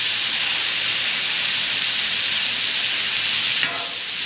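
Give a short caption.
Redfish fillets sizzling steadily in butter on a very hot griddle as they blacken.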